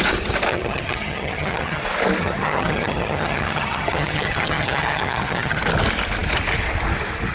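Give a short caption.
Mountain bike ridden fast down a dirt trail: a steady rumble of tyres on dirt with frequent sharp clicks and knocks as the bike rattles over bumps, heard through a handlebar-mounted camera.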